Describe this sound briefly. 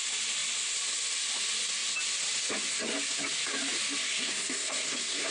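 Chopped carrots, potatoes and onion sizzling with a steady hiss in a metal pot.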